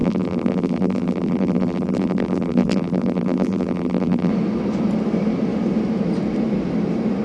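Steady cabin noise of an Airbus A320 taxiing, the hum of its CFM56 engines at taxi power heard from inside the cabin.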